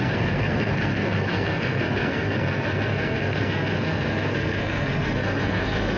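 Steady background noise of the room with no distinct events, and a faint thin high whine that comes in about two and a half seconds in.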